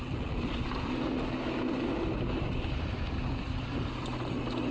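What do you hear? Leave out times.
Mountain bike rolling down a dirt singletrack: wind buffeting the camera microphone and the knobby tyres rumbling over the ground, with a faint steady hum underneath.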